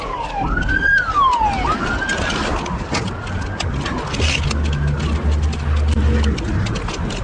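A siren wailing in repeated sweeps, each rising quickly and falling more slowly over about a second, four or so times before it fades out around halfway. Underneath is a steady low rumble with many small clicks, and the rumble grows stronger in the second half.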